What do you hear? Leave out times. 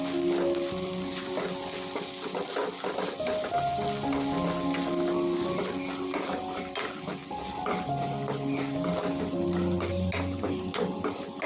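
A metal spatula stirring a moist banana blossom and grated coconut stir-fry in a steel pan. It makes irregular scraping and clicking against the pan over a light sizzle.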